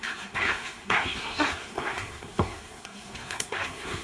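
A few light knocks and clicks of tools and small objects being handled, with a sharp click about two and a half seconds in.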